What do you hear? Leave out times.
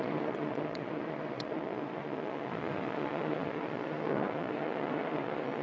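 Lava fountains of Piton de la Fournaise jetting from an eruptive fissure: a steady, dense rushing roar.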